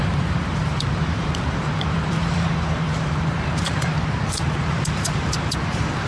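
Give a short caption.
Steady low outdoor rumble.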